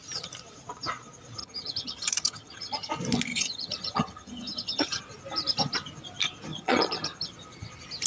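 Chickens clucking, with small birds chirping now and then. A few sharp clicks come through as well, the loudest about six seconds in.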